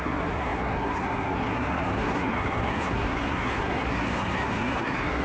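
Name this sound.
traffic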